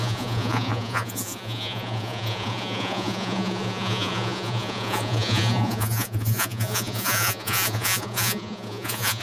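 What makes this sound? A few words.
impact wrench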